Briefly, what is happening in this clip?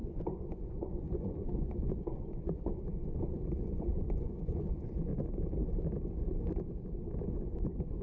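Cyclocross bike ridden fast over bumpy grass, heard through a camera mounted on the bike or rider: a steady rumble of tyres and shaking with scattered rattles and clicks from the bike.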